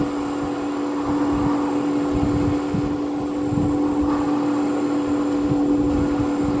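Vehicle engine idling steadily, a constant low hum, with irregular low rumbles underneath.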